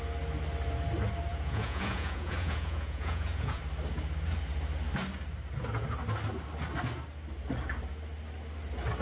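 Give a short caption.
Diesel engines of a Komatsu PC130 and a Hitachi excavator running under load with a steady low rumble.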